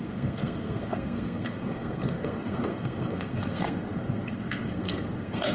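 Close-up eating sounds of a man chewing a mouthful of sloppy joe sandwich: scattered wet smacks and clicks, the loudest one near the end.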